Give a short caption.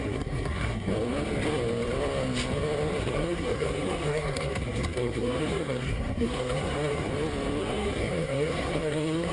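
Off-road race car's engine heard from on board at race pace, loud and continuous, its pitch rising and falling over and over as the throttle works across rough ground.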